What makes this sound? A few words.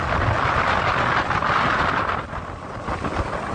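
vehicle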